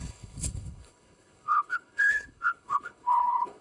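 A man whistling a few short, quick notes, ending on one longer held note. A second of bumping and rustling comes before it.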